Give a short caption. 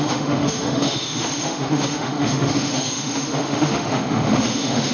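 E653 series electric express train approaching and passing close at low speed.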